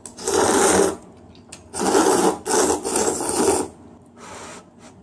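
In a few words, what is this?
slurping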